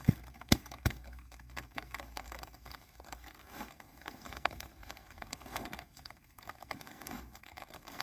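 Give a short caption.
Rustling and crinkling of tent fabric and gear as a camper moves about in a small dome tent.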